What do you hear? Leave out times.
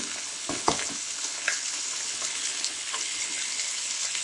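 Pork frying down in its own hot rendered fat in a pan: a steady sizzle with scattered crackles and pops.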